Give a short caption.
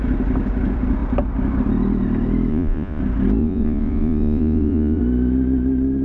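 Kawasaki Z800's inline-four engine running as the motorcycle is ridden at low speed.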